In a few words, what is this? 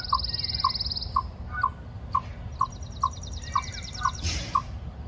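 chipmunk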